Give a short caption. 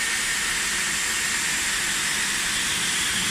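Dyson Airwrap curling barrel blowing air: a steady rush of air with a faint high motor whine.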